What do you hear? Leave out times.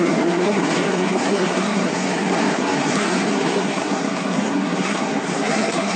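Airliner cabin noise during the landing roll: a steady wash of engine and air noise that eases slightly, with a faint steady hum and a few light rattles.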